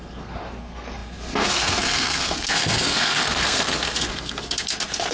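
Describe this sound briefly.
Crumpled kraft packing paper rustling and crinkling as hands dig through a cardboard box, with a few light clinks of glass.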